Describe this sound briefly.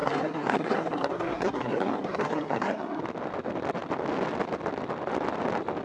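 Wind rushing and buffeting over the microphone of a camera on a Bajaj Pulsar motorcycle riding at road speed, mixed with the bike's running and tyre noise.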